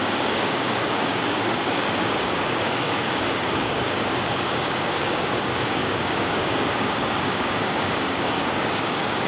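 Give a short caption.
Rain falling steadily, an even hiss.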